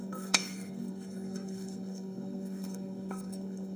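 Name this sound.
wooden spoon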